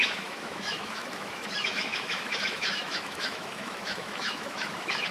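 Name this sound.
animal calls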